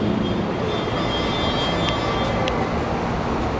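Steady outdoor background rumble and hiss, like distant street traffic, with a couple of faint clicks.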